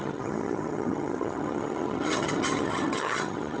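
Small parts being handled on a table: a few faint clicks, then one short clatter a little over three seconds in, as a small push switch and tool are put down.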